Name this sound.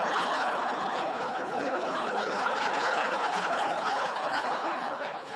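audience laughter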